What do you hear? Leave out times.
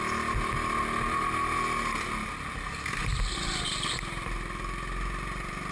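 A go-kart's motor running at speed, its pitch climbing and falling again and again as the kart speeds up and slows.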